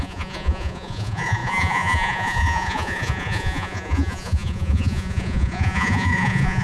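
Gamefowl roosters crowing: two long crows, the first starting about one and a half seconds in and the second about five and a half seconds in.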